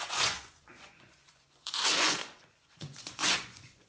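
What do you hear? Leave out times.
Glued vinyl roof covering and its foam backing being ripped off a car's metal roof in four tearing pulls.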